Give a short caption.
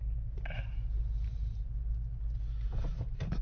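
Steady low rumble of a Lexus SUV's engine and running gear heard from inside the cabin as it moves slowly.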